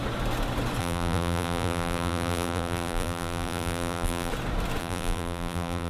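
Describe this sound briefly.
Inside the cab of a Tadano GT550E truck crane with the windows closed: its Nissan Diesel PF6TB engine running steadily under way, with road and tyre noise.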